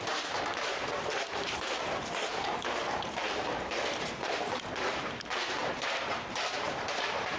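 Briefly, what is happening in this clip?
Continuous rustling with dense, irregular knocks and thumps from walking along a paved sidewalk with a handheld camera.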